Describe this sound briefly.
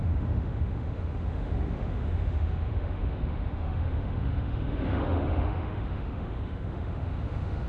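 Boeing 777 freighter's GE90 jet engines at takeoff thrust: a deep, steady rumble that grows gradually louder.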